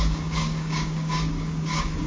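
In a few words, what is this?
food preparation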